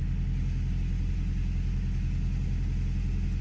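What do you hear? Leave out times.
A narrowboat's inboard engine running steadily at cruising speed, a low even rumble.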